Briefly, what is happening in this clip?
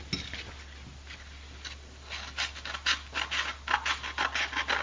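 Scissors cutting a sheet of fine 120-grit sandpaper.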